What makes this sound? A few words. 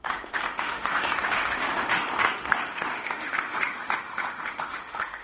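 audience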